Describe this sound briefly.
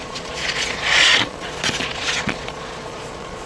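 Long fingernails scratching across the face of a stack of tarot cards in two short strokes, with a few light nail taps on the cards.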